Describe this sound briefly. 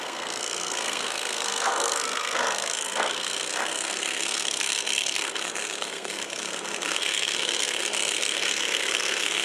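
Simplicity garden tractor's engine running.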